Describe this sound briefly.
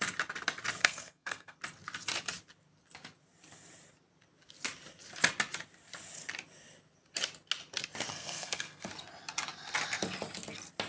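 Paper and plastic wrapping rustling and crinkling in irregular bursts as a paper gift packet is torn open and a pack of highlighter pens is unwrapped.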